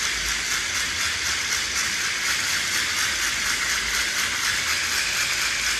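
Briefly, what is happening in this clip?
Hand winder winding the rubber motor of a rubber-powered model plane.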